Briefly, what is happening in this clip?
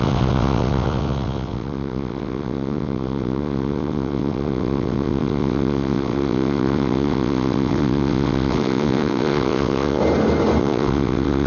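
Heavy diesel trucks driving past, their engines running, with a vehicle horn tooting.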